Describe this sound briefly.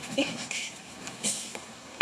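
A hand brush scrubbing a sheep's wool fleece: quiet rubbing, scratching strokes at an irregular pace, about half a dozen in all.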